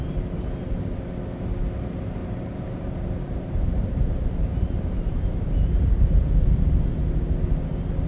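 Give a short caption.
A steady engine drone.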